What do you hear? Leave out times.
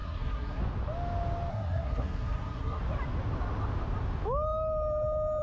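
Car driving through a road tunnel with steady road and engine noise, while a person calls out a held 'hoo'.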